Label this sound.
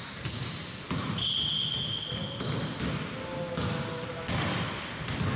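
basketball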